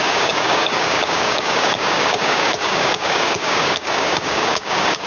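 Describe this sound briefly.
Small carving axe chopping down the side of an upright green-wood spoon blank on a chopping block.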